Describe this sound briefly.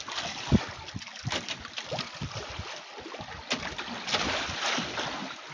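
Sea water lapping and splashing around a small wooden outrigger boat.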